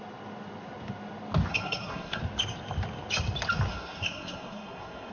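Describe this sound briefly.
Table tennis rally.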